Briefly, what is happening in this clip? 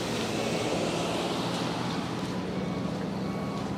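Steady rush of ocean surf and wind on the microphone, with a low steady hum underneath.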